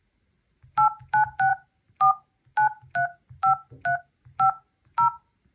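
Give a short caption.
Keypad touch tones from a Xiaomi Redmi Note 5A as an eleven-digit phone number is dialed.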